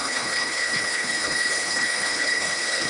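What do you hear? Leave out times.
Makita 18V cordless drill running on high speed with a round solid carbide burr, reaming out a small knot hole in wood: a high whine over a grinding noise.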